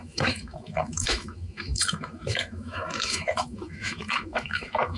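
Close-up chewing of a mouthful of mac and cheese and buffalo chicken: irregular wet mouth clicks and smacks, a few louder ones about half a second in.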